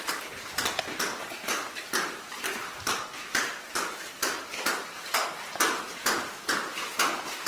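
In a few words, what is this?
footsteps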